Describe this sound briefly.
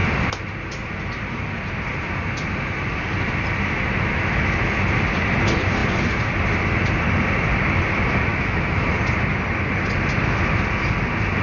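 Interior running noise of an SJ X40 (Alstom Coradia Duplex) double-deck electric train at speed: a steady rumble and rolling hiss.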